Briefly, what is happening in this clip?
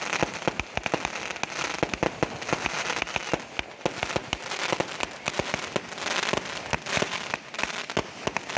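A fireworks display sets off a dense, rapid barrage of bangs and crackling.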